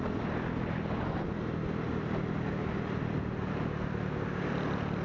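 Suzuki Smash 115 underbone motorcycle being ridden at steady speed: its small single-cylinder engine running under a steady rush of wind over the camera microphone.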